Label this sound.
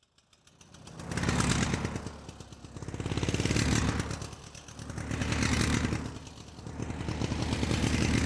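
engine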